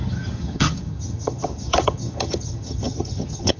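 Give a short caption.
Sharp metallic clicks, taps and scrapes of steel gears and parts of an antique lathe's gearbox and apron being handled and fitted together by hand, over a low background hum that comes and goes.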